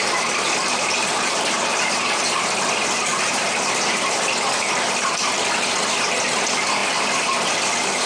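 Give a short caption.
Steady bubbling and trickling of aquarium water, from the air-driven sponge filter's bubble stream, with a few faint ticks.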